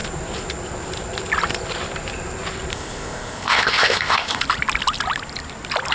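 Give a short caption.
River water splashing and sloshing in irregular bursts as a slab of pork is scrubbed and dunked by hand.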